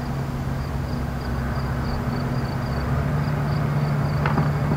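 A tractor engine running steadily at a distance while baling hay, its pitch rising a little about three seconds in, with insects chirping in an even, fast pulse above it.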